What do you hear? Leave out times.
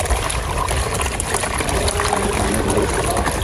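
Water poured from a plastic bottle splashing into a basin of water as raw beef is rinsed.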